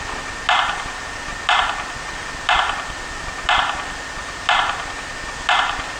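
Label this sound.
clock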